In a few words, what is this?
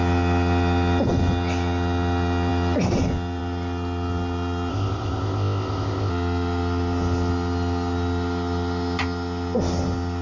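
electric hum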